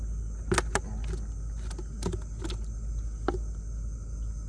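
Steady low hum of a small boat engine running, with about six short clicks and knocks as fish are handled into a container.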